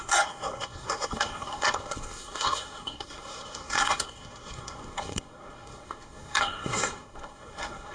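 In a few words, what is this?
metal pipes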